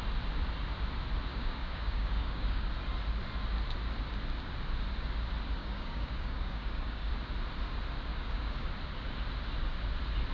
Nae-dong, Gimhae-si, Gyeongsangnam-do, 韓国 - The Plaza
The Plaza, Aircraft flying through
Gyeongsangnam-do, South Korea, 15 December 2014, 17:21